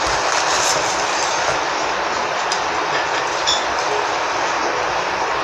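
Steady background hiss of room noise, with a few faint clicks and rustles from flower stems and grass being handled and pushed into a glass vase.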